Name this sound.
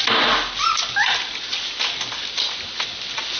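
puppy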